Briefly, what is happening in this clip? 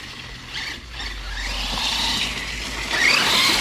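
Arrma Notorious RC stunt truck's brushless electric motor and drivetrain whining in spells as the throttle is applied and released, the pitch rising and falling with each burst of speed.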